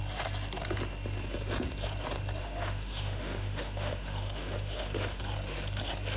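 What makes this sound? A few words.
frost scraping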